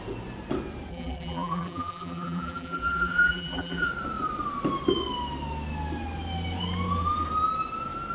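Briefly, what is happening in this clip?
A siren wailing.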